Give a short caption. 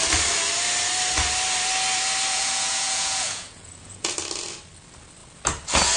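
Cordless Ryobi drill/driver unscrewing the bottom-plate screws of a Turbocat power brush.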